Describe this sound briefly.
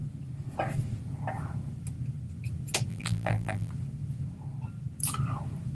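Scattered, irregular soft clicks and taps made by a person signing in American Sign Language, over a steady low hum.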